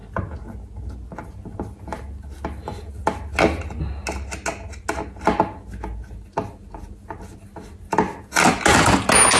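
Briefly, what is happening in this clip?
Hard plastic knocks and clicks as a molded inner fender is handled and pressed against an RC truck's chassis.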